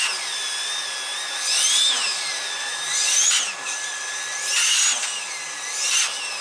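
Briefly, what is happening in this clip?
Nilfisk GM80 canister vacuum running with a steady high whine while a small turbo brush nozzle is worked over a fabric cushion. The pitch of the nozzle wavers up and down as it is pushed and pulled.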